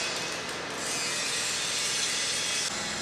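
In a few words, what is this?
welder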